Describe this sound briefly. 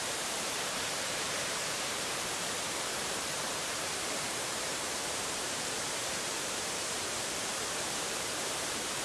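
Waterfall and fast-flowing stream rushing steadily, an even wash of water noise with no breaks.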